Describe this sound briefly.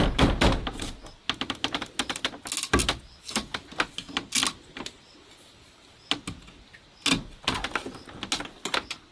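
Knife chopping in quick runs of sharp strikes.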